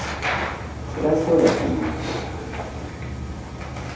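Meeting-room lull: a brief murmured voice, with a few soft rustles and scrapes of people shifting at the table.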